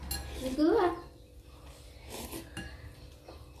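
Wooden chopsticks making a few light clinks and scrapes against a glass bowl of noodle soup as noodles are lifted out.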